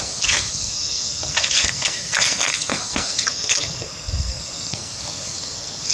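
Small sharp clicks and scrapes as a knife blade pokes at wasp comb and dry pine needles on the ground, stopping about three and a half seconds in. Under them runs a steady high chirring of insects.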